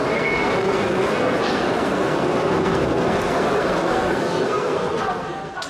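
Indistinct voices murmuring over a steady rumbling background noise, fading out near the end.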